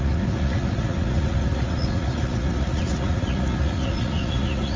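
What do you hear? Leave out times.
A steady low mechanical hum, like an engine running, holds at an even level throughout. Faint short high chirps and a few small clicks are scattered over it.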